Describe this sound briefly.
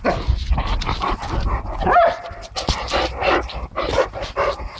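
Chow chow puppies barking and yipping at play: about ten sharp, short barks in bunches, with softer yips between them.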